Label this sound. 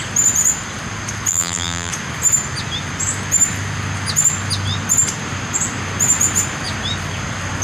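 bird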